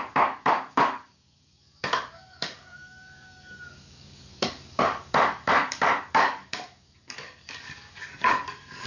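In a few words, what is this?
hammer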